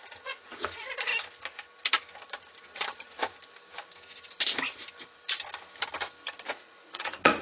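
Homemade wooden pulleys being worked on and off their metal shafts by hand: irregular clicks, knocks and scrapes of wood on metal, with a louder knock near the end.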